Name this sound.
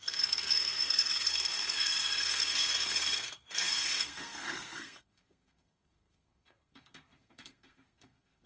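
drill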